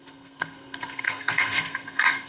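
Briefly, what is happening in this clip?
Workbench handling noises from a switch-mode power supply being worked on.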